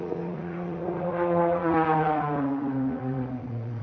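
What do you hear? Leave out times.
Aerobatic plane flying past.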